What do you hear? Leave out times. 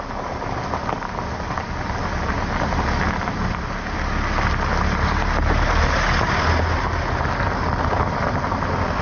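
Hyundai Porter II light truck driving slowly on a gravel road close past the microphone: tyres crunching over the gravel above a low engine rumble.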